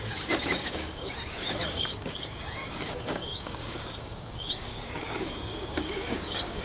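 Electric motor of an RC scale crawler truck whining in short rising throttle blips, repeated every second or so, as the truck inches over a rock, with a few light clicks.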